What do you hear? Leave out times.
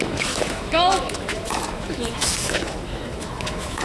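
Pickleball paddles striking a hard plastic ball in a dinking exchange at the net.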